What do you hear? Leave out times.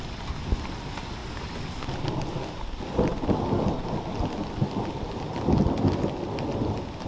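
Steady rain falling, with thunder rumbling in irregular surges.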